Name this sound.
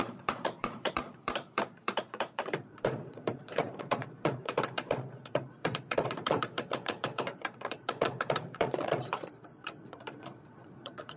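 hammer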